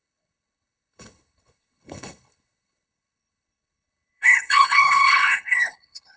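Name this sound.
rooster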